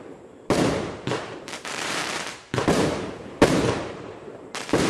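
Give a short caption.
A Block Buster 37-shot firework barrage cake firing shot after shot.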